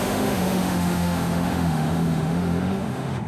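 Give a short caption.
Off-road tug-of-war rigs' engines running at a steady high idle.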